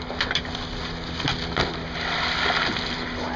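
Shotgun shots at a Canada goose over a pond: a few sharp bangs, the loudest a little under one and a half seconds in, with the shot goose splashing down on the water.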